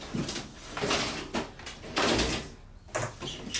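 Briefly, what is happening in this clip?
Irregular knocking and clattering of household objects.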